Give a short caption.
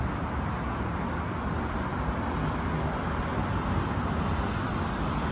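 A motorcycle engine running, growing louder as the bike approaches through a covered car park.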